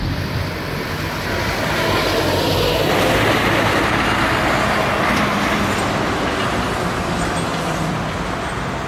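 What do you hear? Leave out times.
Scania Citywide 12LF city buses driving past with their engines running, over steady traffic noise.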